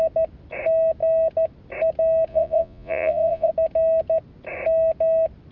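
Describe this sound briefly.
Morse code (CW) from a Yaesu FT-817D ham radio transceiver: a single steady tone of about 650 Hz keyed on and off in dots and dashes, with short breaks between characters and words. A burst of hiss comes with some of the longer tones.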